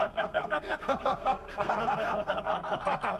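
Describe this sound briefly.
Several men laughing out loud together in a long, unbroken run of rapid laughs.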